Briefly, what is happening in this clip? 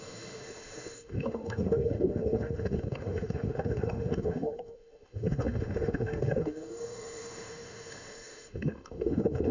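A scuba diver breathing through a regulator underwater.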